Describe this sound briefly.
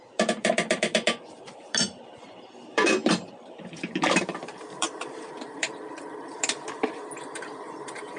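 Kitchen clatter as a metal pot, a glass and utensils are knocked and set down on a tiled counter.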